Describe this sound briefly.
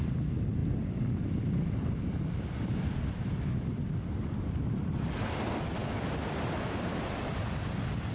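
Sea surf: small waves breaking and washing up a coarse sandy beach, with wind rumbling on the microphone.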